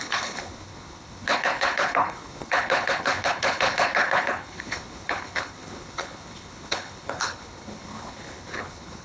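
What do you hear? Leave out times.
Slime being stirred fast in a small plastic cup with a plastic utensil.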